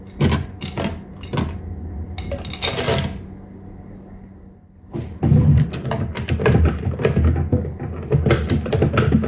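Handling of a plastic blender jar: a few clicks, then chocolate chips rattling in from a steel bowl about two and a half seconds in. From about halfway on, a spatula stirs the thick cream, knocking and scraping against the jar's walls in quick irregular clicks.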